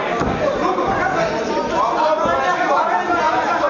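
Overlapping, indistinct chatter from many spectators' voices, echoing in a large hall.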